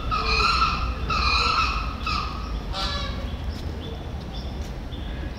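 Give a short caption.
A flock of flamingos honking and gabbling.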